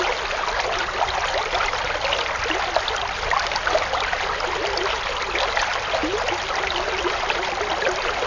Soundscapes > Nature
FX River 03
Recorded at Jacobsburg State Park in PA.
babbling, brook, creek